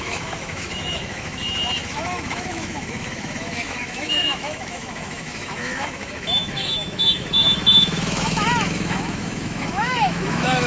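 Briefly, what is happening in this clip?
Street ambience of people talking over traffic noise.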